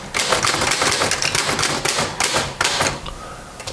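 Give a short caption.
Typing on a 1938 Royal DeLuxe manual portable typewriter with its touch control set light: a few scattered keystrokes.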